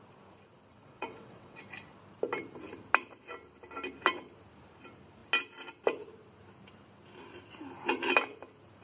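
Metal clinks and rattles of a drum-brake shoe and its coil return spring knocking against the steel backing plate as they are fitted by hand. The sharp knocks start about a second in and come irregularly, with a cluster near the end.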